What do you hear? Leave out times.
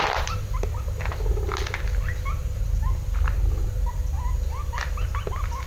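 Guinea pigs making faint short squeaks and chirps throughout.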